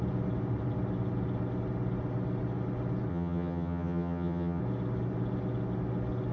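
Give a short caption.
A steady, low mechanical drone like an engine idling, unchanging throughout.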